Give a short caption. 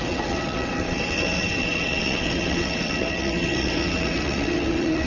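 Loud, steady aircraft turbine whine and rumble on an airport apron: several steady high tones over a low rumble.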